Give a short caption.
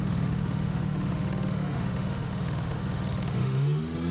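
Large radio-controlled model airplane's engine running at idle with a rough, uneven beat.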